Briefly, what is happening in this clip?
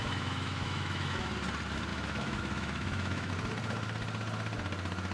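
Small engine of a ride-on mini loader running steadily as the machine is driven and manoeuvred.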